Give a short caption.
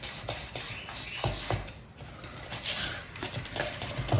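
A stir stick scraping and knocking around a plastic mixing cup as it works a thickened casting mix, Matrix Dryve, toward a peanut-butter consistency: an uneven run of scrapes with a few sharper taps.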